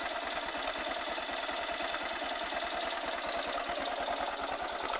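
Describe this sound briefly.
Yamaha SZR 660's single-cylinder four-stroke engine idling steadily, with an even run of firing pulses, after being started without choke.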